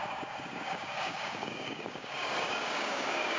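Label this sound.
freight train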